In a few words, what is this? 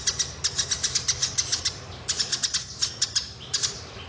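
sparrow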